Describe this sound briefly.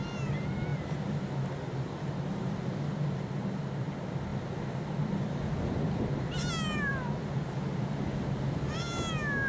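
A kitten meowing.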